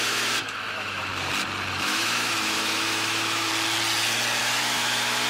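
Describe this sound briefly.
Engine of an off-road trial vehicle revving hard under load as it climbs out of a steep dirt pit.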